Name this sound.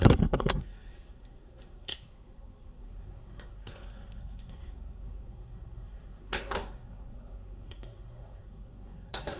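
metal parts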